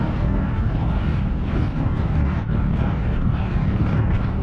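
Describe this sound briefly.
Ducati Panigale 899's L-twin engine running under way at a steady pitch, with wind rushing over the microphone.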